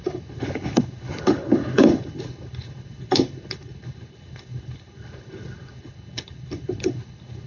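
Irregular light clicks and taps of plastic Lego pieces being handled, the sharpest a little under two seconds in and again about three seconds in.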